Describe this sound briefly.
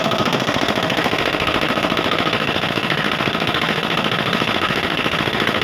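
Petter diesel engine running steadily at speed, driving a tubewell pump through a flat belt, with a rapid, even knocking beat.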